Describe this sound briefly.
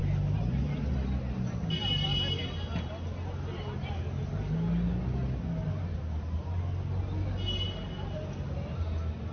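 Busy city street noise with a loud amplified low voice, likely a street performer, rising and falling in pitch and holding long notes.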